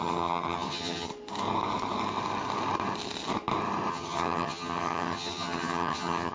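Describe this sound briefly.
Stick (MMA) welding arc from a small inverter welder, a continuous crackling sizzle as the electrode is run along 2 mm square steel tube. The arc breaks off for a moment several times and strikes again.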